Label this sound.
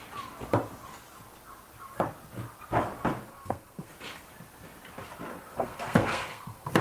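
knocks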